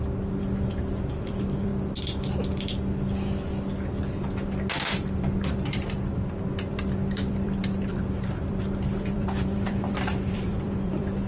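Scattered metal clicks and clinks from a scooter bar clamp being loosened and the bars handled, with one louder clank about four and a half seconds in. A steady low hum lies underneath.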